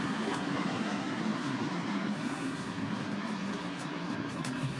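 Steady city street traffic noise with no single event standing out.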